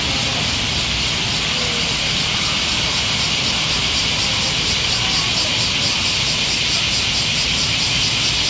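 Cicadas droning in a dense, steady chorus: a high hiss with a faint regular pulsing that grows clearer in the second half, over a low background rumble.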